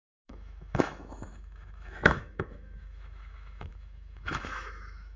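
Several short sharp knocks and taps, the loudest about two seconds in, over a low steady hum.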